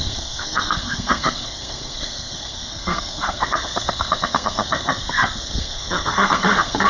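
White domestic duck quacking in runs of short, rapid quacks, several a second.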